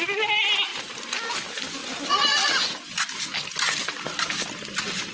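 Goats bleating: two quavering bleats about two seconds apart, over scattered short taps.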